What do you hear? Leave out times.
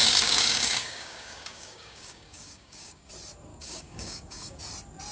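Aerosol spray-paint can spraying.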